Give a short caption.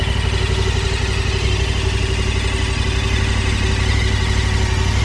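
KTM 1290 Super Adventure's V-twin engine idling steadily through an Akrapovic exhaust, with an even, unchanging beat.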